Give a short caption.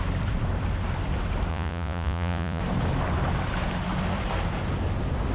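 A small boat under way, its outboard motor running steadily, with water rushing past the hull and wind buffeting the microphone.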